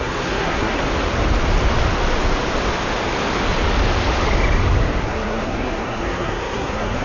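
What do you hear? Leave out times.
Ocean surf washing over the shallows in a steady hiss, with a low wind rumble on the microphone.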